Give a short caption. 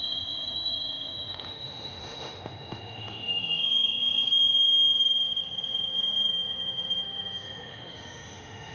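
Freight train rolling past with its wheels squealing on the rails.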